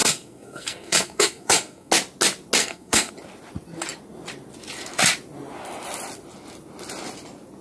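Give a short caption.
Keys being pried off a computer keyboard one after another.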